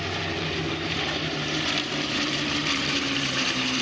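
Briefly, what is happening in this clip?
Piston engines of a low formation flypast, a B-25 Mitchell's twin radial engines with two single-engine piston fighters, droning steadily. One tone in the drone slowly falls in pitch across the pass.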